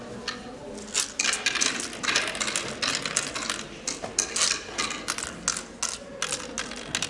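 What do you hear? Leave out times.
Oware seeds clicking and rattling as they are dropped one by one into the pits of a wooden oware board, in quick runs of clicks with short pauses between moves.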